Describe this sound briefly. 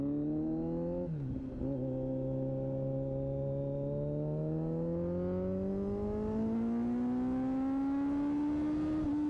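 Kawasaki Z900's inline-four engine pulling under way.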